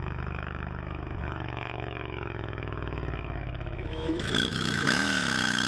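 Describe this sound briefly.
Harley-Davidson touring bagger's V-twin engine revving hard and easing off again and again, its pitch rising and falling as the bike is lifted into a wheelie.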